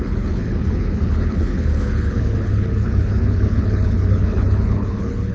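Forklift engine running with a steady low rumble while it carries a half-cut car body.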